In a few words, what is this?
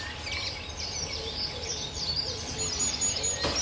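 songbird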